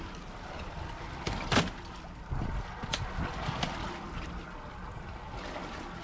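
Wind buffeting the microphone and sea water lapping against a small boat's hull, with a few sharp knocks about one and a half and two and a half seconds in.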